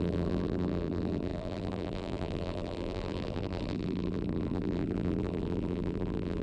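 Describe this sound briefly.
Go-kart engine running hard from the driver's seat.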